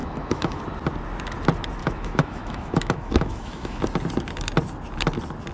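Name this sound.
screwdriver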